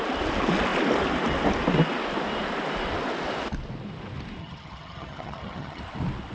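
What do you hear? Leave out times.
River water rushing and splashing around a kayak, with wind buffeting the microphone.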